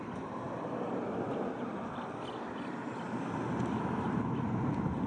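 Road traffic: a motor vehicle passing close by, its steady tyre and engine noise swelling gradually louder.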